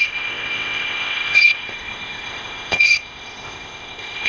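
Low-frequency pipeline-pig locator beeping: four short, high-pitched beeps about one and a half seconds apart, over a steady hiss. The beeps signal that the locator is picking up the PNT-00 transmitter's pulsing magnetic field through the steel wall of the pressurised hydrotest chamber, showing that the transmitter is still working.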